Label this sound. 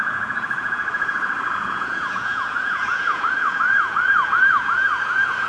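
siren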